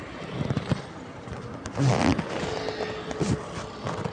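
Road and traffic noise on a Bajaj Platino 110 motorcycle ride, broken by several short, irregular low thumps, the loudest about two seconds in.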